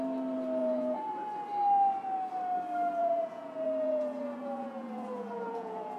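Fukuoka City Subway 2000 series train's inverter-driven traction motors whining as the train brakes, several tones falling steadily in pitch with a sudden jump back up about a second in as the inverter changes mode.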